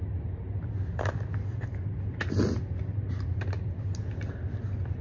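Handling noise: irregular light clicks and knocks as an AR-15 rifle and a box of 5.56 cartridges are handled, the two strongest about one and two and a half seconds in, over a steady low hum.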